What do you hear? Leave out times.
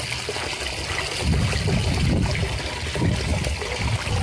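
Water poured from a plastic bowl trickling and splashing over a mesh sack of cooked corn kernels in a concrete washtub, with hands rubbing the grains through the mesh to wash off their skins. A few louder bumps and splashes break in.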